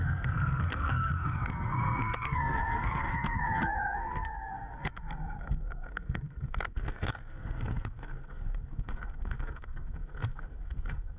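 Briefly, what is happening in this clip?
Wind buffeting the microphone of a kite-borne action camera: a steady low rumble with scattered sharp clicks and knocks.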